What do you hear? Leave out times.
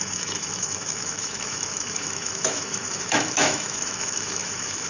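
Mushrooms and dry fish sizzling in a metal kadai while a metal spatula stirs them, with scattered knocks and scrapes of the spatula against the pan.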